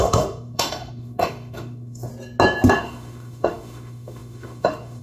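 Silicone spatula knocking and scraping against stainless steel mixing bowls as whipped egg whites are scraped in and folded into cake batter. There are several separate clinks, and the loudest pair comes near three seconds in with a brief metallic ring.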